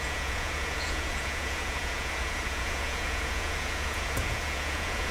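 Steady white noise for sleep: an even, unchanging hiss across the whole range, with a low rumble underneath and a faint steady high tone.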